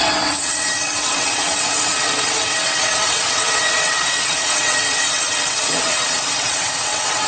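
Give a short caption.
Woodworking machine cutting wood with a steady, dense hiss and a faint hum.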